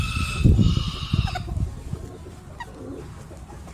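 A chicken giving a drawn-out, raspy call in two long parts over the first second and a half.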